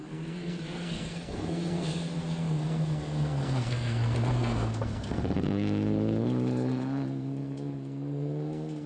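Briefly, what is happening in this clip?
Two rally cars pass at speed on a gravel stage, one after the other. Each engine note climbs as the car approaches, drops sharply as it goes by, and climbs again as it revs away and fades.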